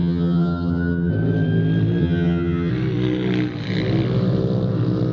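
Side-by-side (UTV) race car's engine running hard, its pitch wavering up and down with the throttle, with a short dip in level about three and a half seconds in.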